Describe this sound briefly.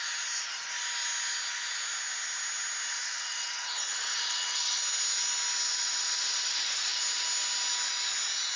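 A Revlon hot-air dryer brush running, its motor and blowing air loud and steady, with a thin whine.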